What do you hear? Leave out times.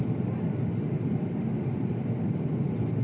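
Steady jet airliner cabin noise heard from a window seat over the wing: the underwing turbofan engine and rushing airflow during the climb after takeoff, a constant low rush with no change.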